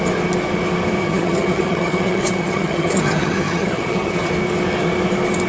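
Steady background hum, with a few faint short clicks and scrapes as a long steel clay blade trims a moulded polymer clay face.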